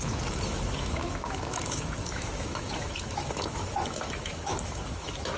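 Pişme dough pieces deep-frying in hot oil, a steady sizzle, with a few light clicks of a wire strainer against the pan as cooked pieces are lifted out.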